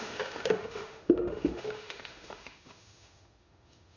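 Cardboard box being handled and opened, with paper rustling, light clicks and one sharp knock about a second in; the handling dies away near the end.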